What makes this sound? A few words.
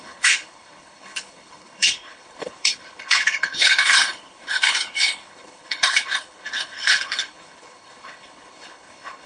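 metal shelf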